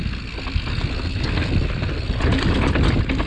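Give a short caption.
Mountain bike ridden along a dirt trail: tyres rolling over rough ground with many small rattles and clicks, over a steady low rumble.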